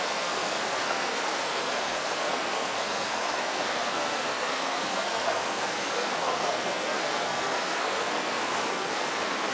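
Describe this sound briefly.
Waterfall rushing steadily, with water cascading over smooth rock slabs.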